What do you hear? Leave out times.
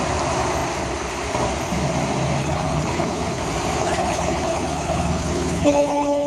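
Heavy street traffic running steadily.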